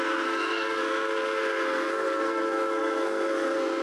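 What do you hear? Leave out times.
Steam locomotive's chime whistle on the Strasburg Rail Road, sounding two long blasts of several notes at once.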